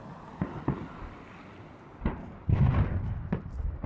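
Fireworks display: aerial shells bursting overhead in a string of sharp bangs at irregular intervals, the loudest and densest cluster about three seconds in.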